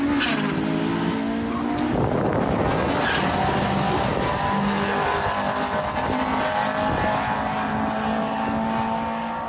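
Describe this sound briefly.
Street cars at a drag strip launching and accelerating hard, engines revving up in pitch and dropping back at each gear change.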